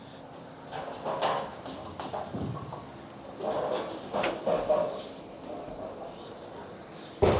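Bowling pins clattering as a ball strikes them down the lane, then the pinsetter working, with a sharp knock about four seconds in.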